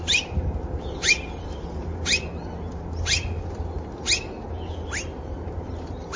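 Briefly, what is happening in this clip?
Birds calling at a seed feeder.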